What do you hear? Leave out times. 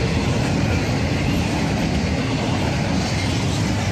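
Double-stack intermodal container train rolling past close by at speed: steady, loud rumble of the wagons with the clickety-clack of wheels over the rails, unbroken throughout.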